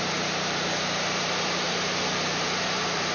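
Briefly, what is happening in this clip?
Wood-Mizer LT40 band sawmill running, its band blade sawing lengthwise through a poplar cant with a steady engine note under a dense hiss.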